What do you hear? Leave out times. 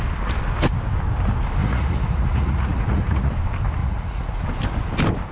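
Wind buffeting a helmet-mounted microphone over the rumble of mountain bike tyres on a dirt trail.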